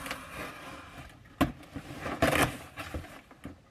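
Large cardboard shipping box being opened by hand: packing tape and cardboard scraping and tearing, with a sharp click about one and a half seconds in and a louder burst of tearing a moment later.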